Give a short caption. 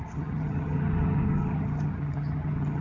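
Chickens making low, drawn-out murmuring calls that rise and fall in pitch, with scattered light clicks and taps.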